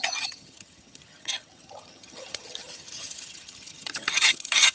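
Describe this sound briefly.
Steel cooking utensils clinking and scraping on a hot cooking rock as beaten egg is spread over it with a slotted spatula: a few sharp clinks.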